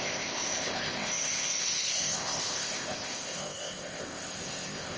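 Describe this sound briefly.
Freight cars of a passing train rolling by at speed: a continuous loud rumble and rattle of steel wheels on the rails.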